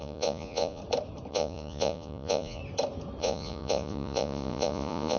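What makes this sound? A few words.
clicking mechanism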